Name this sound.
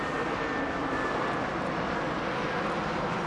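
jet engine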